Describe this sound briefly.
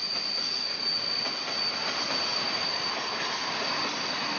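Freight train of bulk hopper wagons rolling past close by: steady rumble of wheels on rail.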